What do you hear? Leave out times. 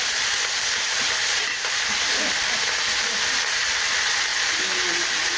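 Diced vegetables frying in oil in a wok: a steady, loud sizzle, with a few light knocks of the spatula as they are stirred.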